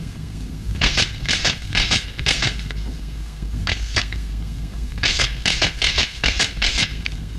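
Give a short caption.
Sharp clicks in quick bursts of several at a time, with short pauses between, over a low steady hum.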